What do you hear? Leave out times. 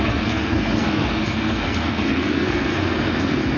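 A full start grid of motocross bikes revving together at the gate, a dense wall of many engines at high revs.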